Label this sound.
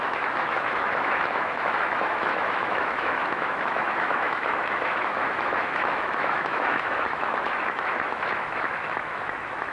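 applause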